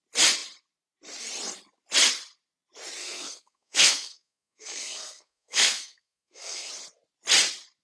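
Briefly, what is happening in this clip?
A man doing slow-paced bhastrika (bellows breath) pranayama, forceful breathing through the nose.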